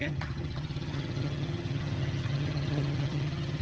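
Single-cylinder four-stroke engine of a Honda Supra Fit 110cc underbone motorcycle, converted into a homemade reverse trike, running steadily at low speed with a fast, even putter from its exhaust.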